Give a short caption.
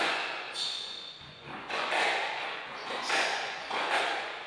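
Squash rally.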